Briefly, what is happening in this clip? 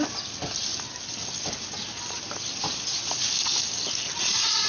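Goats bleating, several calls in turn, some with a quavering tremble.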